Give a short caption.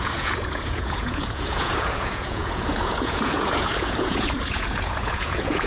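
Lake Superior waves washing on the shore, with a steady low wind rumble on the microphone and scattered small splashes and clicks.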